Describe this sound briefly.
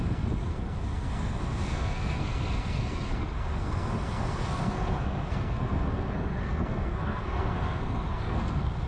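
Steady wind rush buffeting the microphone of a camera riding along on a road bike at race speed, with a few brief hissy swells.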